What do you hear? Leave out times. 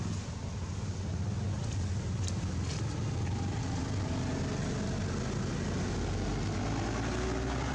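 A road vehicle passing close by.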